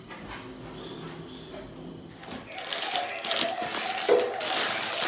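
Plastic wrapping crinkling and rustling as wrapped mixer-jar lids are handled and pulled from a foam packing tray. It grows much louder and denser about halfway through.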